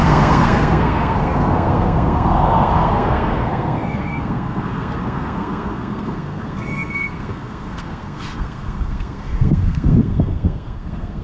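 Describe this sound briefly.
A road vehicle passing along the street.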